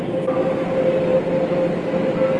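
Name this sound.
machinery hum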